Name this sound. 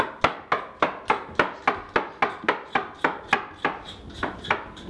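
percussion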